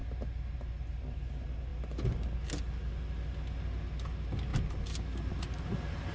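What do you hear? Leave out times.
A 1996 Cadillac Fleetwood's 5.7-litre 350 V8 idling steadily, heard from inside the cabin, with a few scattered clicks and knocks.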